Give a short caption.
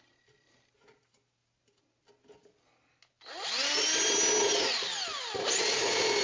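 Hand-held power drill with a step drill bit boring and deburring holes in the thin steel wall of a tin can, in a series of short runs with pauses between them.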